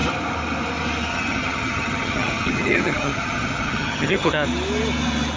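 Heavy diesel engine idling steadily, a low even drone from the excavator or the dump truck. A couple of brief voice fragments cut in about halfway through.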